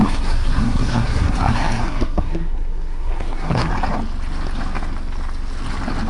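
Jeep Compass running at low speed as it creeps in reverse down a muddy trail: a steady low engine hum with its street tyres crackling and squelching over mud and stones, loudest about three and a half seconds in. Wind rushes on the microphone throughout.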